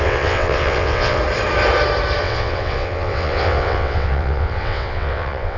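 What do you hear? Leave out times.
Boeing 787 Dreamliner jet engines at takeoff thrust on the takeoff roll.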